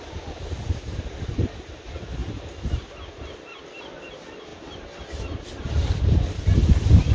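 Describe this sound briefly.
Wind buffeting an outdoor microphone.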